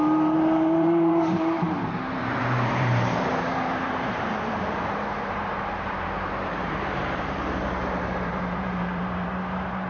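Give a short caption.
Twin-turbo Ferrari F430 Scuderia V8 running.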